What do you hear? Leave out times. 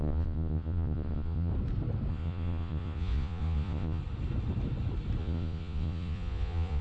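Wind buffeting the microphone of a bike-mounted action camera at riding speed, a steady loud rush heaviest in the low end.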